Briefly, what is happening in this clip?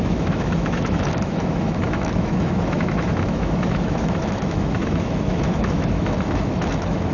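Airbus A321 cabin noise on takeoff: the engines run steadily at takeoff power, with a deep rumble from the wheels on the runway that drops away after about half the time as the aircraft lifts off.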